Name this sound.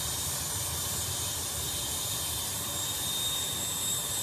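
jet engine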